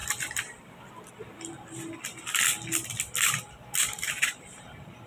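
Metallic foil paper crinkling in short, crisp bursts as a foil Christmas ball is handled in the hands, the loudest bursts around the middle.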